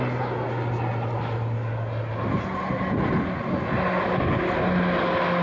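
Pilatus PC-7 Mk II turboprop engine and propeller drone, falling slightly in pitch and fading out about halfway as the solo aircraft flies off. A few rough knocks follow, then the engines of the four-ship formation hum in, growing louder near the end.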